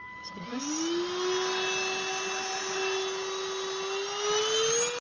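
Kessler K-9998 cordless handheld vacuum cleaner switched on: its motor whine rises in pitch as it spins up about half a second in, then runs at a steady high whine. The sound cuts off suddenly near the end.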